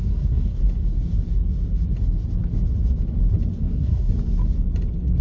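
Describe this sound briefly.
Car driving along a road: a steady low rumble of engine and tyre noise, with a few faint ticks.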